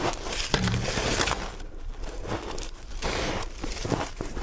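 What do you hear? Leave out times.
Close-up crunching of packed shaved ice dusted with milk powder being bitten and chewed: a dense run of crisp, irregular crackles.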